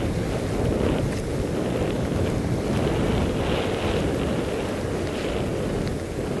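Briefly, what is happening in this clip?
Wind rushing over a helmet camera's microphone as the skier descends through deep powder snow: a steady low rush with no break.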